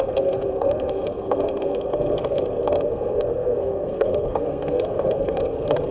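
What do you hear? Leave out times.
Riding noise of a bicycle from a camera mounted on the bike.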